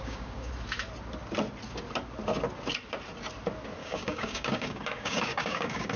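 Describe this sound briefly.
Irregular metallic clicks and clinks of a ratchet wrench and other hand tools being handled and used in a car's engine bay.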